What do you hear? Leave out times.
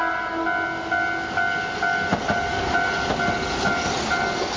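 Keihan electric commuter trains passing through a station.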